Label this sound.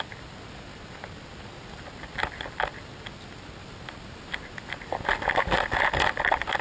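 underwater crackling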